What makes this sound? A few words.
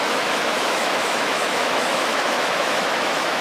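river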